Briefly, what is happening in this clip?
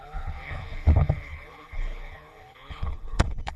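Dirt bike engines revving faintly, their pitch wavering up and down as the bikes climb.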